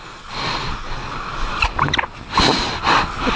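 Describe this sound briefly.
Kiteboard skimming over choppy water, with spray splashing and wind rushing across the action camera's microphone in uneven surges.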